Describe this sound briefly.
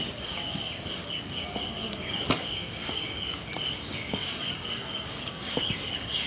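Steady high-pitched insect trilling.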